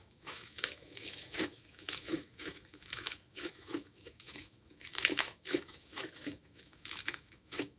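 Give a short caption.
Bubbly slime made of glue, foam and liquid foam soap, squeezed and pulled apart by hand, its trapped air bubbles popping and crackling in quick irregular clicks.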